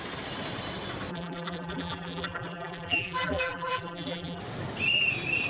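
Busy street noise of traffic and a crowd, with a vehicle horn sounding one steady note for about a second midway and a shorter, wavering high-pitched toot near the end.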